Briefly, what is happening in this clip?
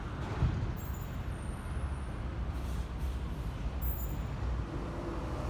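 Truck engine idling: a steady low rumble.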